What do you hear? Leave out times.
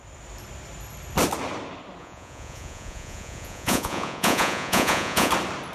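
Six pistol shots from a Kimber Desert Warrior .45 ACP 1911, echoing in an indoor range.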